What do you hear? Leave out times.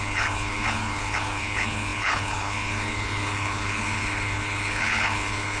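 Electric body-hair trimmer buzzing steadily while it is run through a thick beard.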